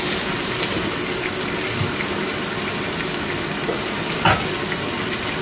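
Green bell pepper pieces sizzling in a frying pan on an induction cooktop, a steady crackling hiss, with one sharp knock about four seconds in.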